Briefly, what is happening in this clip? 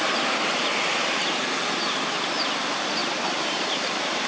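Steady outdoor background hiss with no clear source, broken by two abrupt cuts.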